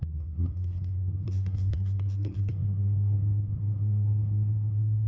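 A loud steady low rumble runs through most of the clip. Over it, a quick run of short sharp sounds about one to two seconds in, fitting spritzes of instant detailer and a microfiber towel rubbing over a polished chrome wheel lip.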